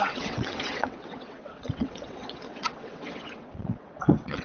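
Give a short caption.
Sea water splashing and sloshing against the side of a plastic pedal kayak in uneven surges, with a few short knocks.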